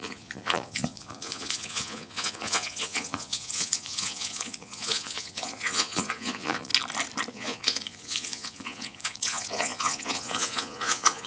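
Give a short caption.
Close-miked eating: crisp fried chicken coated in spicy tteokbokki sauce being bitten and chewed, with dense crackling crunches.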